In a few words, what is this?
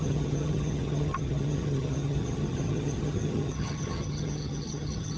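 insects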